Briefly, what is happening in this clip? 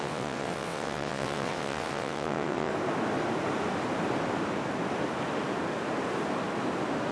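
Heavy surf breaking and washing over a rocky shore: a steady rushing of rough sea.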